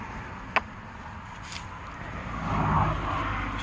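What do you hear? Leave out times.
Spade being pushed and levered into hard, compacted soil, with scraping and a few sharp clicks of the blade.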